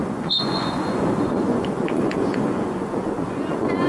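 Open-air ambience of a playing field: a steady low background rumble, with one short, sharp high-pitched sound about half a second in, a few faint ticks, and a brief pitched call near the end.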